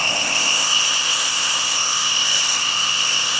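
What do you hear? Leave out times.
An electric power tool's motor running at steady speed, a high whine that wavers slightly in pitch.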